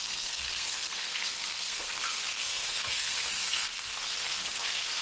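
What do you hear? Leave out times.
Battered grouper pieces deep-frying in a pan of hot oil: a steady, loud sizzle, with a few faint clicks.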